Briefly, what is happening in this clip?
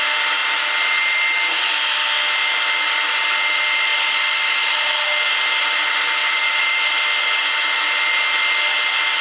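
CNC router with a 1.7 kW, 18,000 rpm spindle milling a PVC block with a 10 mm cutter: a steady high whine over a continuous cutting hiss.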